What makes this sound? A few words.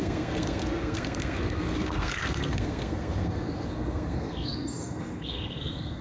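car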